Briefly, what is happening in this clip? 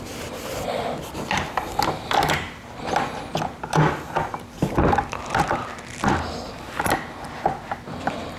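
Irregular metal clicks and knocks with some rubbing as the trigger assembly of a Remington 1100 shotgun is worked by hand into the receiver, jiggled to line up its pin holes.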